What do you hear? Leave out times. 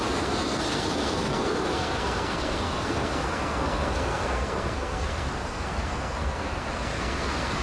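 Sea waves surging and breaking against shoreline rocks, with wind rumbling on the microphone.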